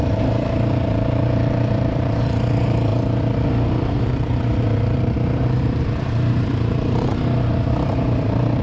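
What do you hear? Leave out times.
ATV engines running.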